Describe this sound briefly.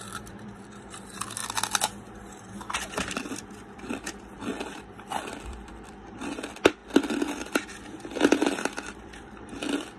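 Charcoal being bitten and chewed right at the microphone.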